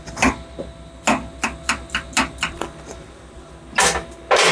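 Hand tools clicking and tapping against the steel parts of a CNC machine in an irregular run of sharp clicks, then two louder knocks near the end.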